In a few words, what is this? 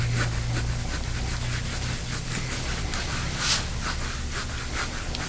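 gua sha tool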